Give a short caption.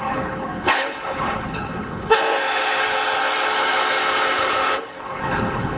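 EMD FP7 diesel locomotive's multi-note air horn sounding for a grade crossing.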